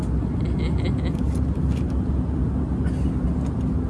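Jet airliner cabin noise in cruise: a steady, even low rumble with a constant hum, and a few faint light clicks.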